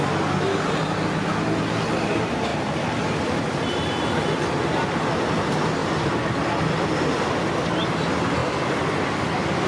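Steady sizzle of Mysore bondas deep-frying in hot oil in a large iron kadai, mixed with the even rush of street traffic.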